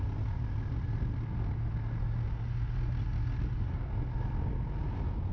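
Motorcycle engine running steadily while riding at an even speed, a low hum with wind and road noise over it.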